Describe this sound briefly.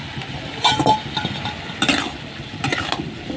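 Roasted whole spices being ground on a stone grinding slab (shil) with a stone roller (nora).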